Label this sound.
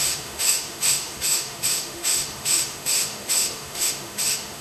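ratchet wrench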